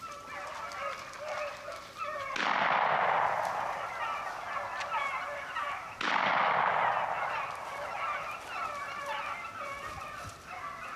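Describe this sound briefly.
A pack of beagle hounds baying and yelping steadily while running a rabbit.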